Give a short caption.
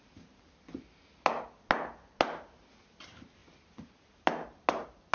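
Wooden mallet knocking end-grain shortleaf pine floor blocks down into their sand bed.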